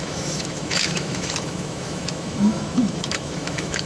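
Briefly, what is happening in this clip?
A faint steady hum with a handful of short, sharp clicks scattered through it.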